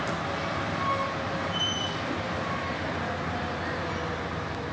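Alstom NS-93 rubber-tyred metro train running at speed, heard from inside the driver's cab: a steady rolling and running noise with faint whining tones.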